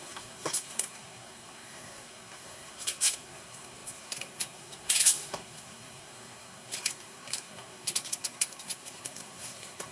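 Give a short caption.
Pencil drawn in short scratchy strokes along a wooden straightedge, marking lines on a wooden spindle blank.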